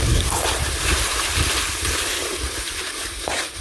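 Dry leaves rustling and crackling faintly as a nine-banded armadillo roots through the leaf litter, with a couple of sharper crackles and a low rumble at the start.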